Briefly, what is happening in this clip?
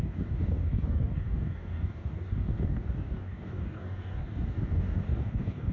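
Wind buffeting the microphone on a boat underway, over the rush and splash of its bow wave and a low steady hum.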